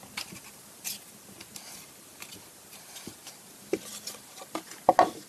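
Wooden enclosure parts being handled and fitted together: scattered light taps and clicks, then three sharp wooden knocks in the last second as the walnut box is set down.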